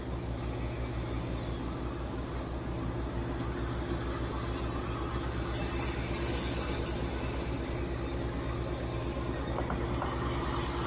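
A motor running steadily at an even speed, with a low, fast throb; it cuts in suddenly at the start.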